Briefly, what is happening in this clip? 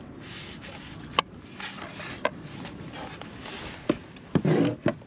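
Knocks and clatters of gear being handled in a kayak as a plastic fish measuring board is stowed.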